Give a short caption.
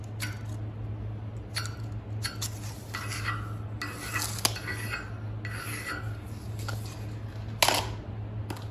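Chalk scratching across a steel plate in a series of short strokes as lines and circles are drawn.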